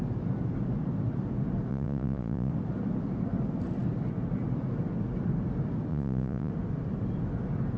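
Steady low rumble of distant vehicle noise, with a brief faint hiss about three and a half seconds in.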